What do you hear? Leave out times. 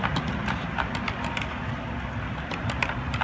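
O scale model freight cars rolling past on two-rail track: a steady low rumble of metal wheels on the rails with many irregular sharp clicks as the wheels cross the track.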